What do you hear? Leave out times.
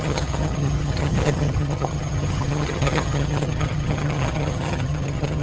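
Off-road motorcycle being ridden along a dirt trail: the engine runs steadily under continuous wind buffeting, with scattered knocks and rattles from the ride over rough ground.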